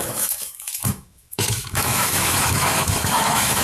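Handling noise from a phone being picked up and moved: a few knocks, then from about a second and a half in a steady scraping rustle on the microphone, with one sharper knock.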